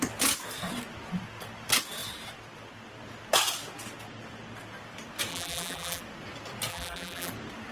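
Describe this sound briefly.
Hand tools and metal engine parts being handled during a small petrol engine teardown: a series of sharp, irregular clicks and clanks, a few with a brief ring.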